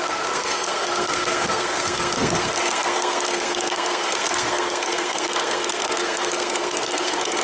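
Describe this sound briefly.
LGB G-scale model electric trains running on garden track: a steady motor hum with wheels clicking over the rails.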